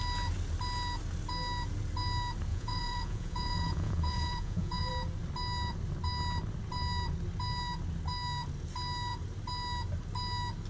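Rear-loader garbage truck's reverse alarm beeping steadily, about one and a half beeps a second, over the running engine: the truck is in reverse. Near the end the beeping stops, followed by a knock and the engine rumbling louder.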